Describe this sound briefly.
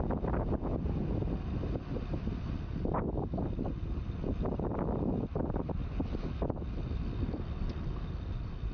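Wind rushing over the microphone and tyre rumble on asphalt as an e-mountain bike rolls along, steady throughout.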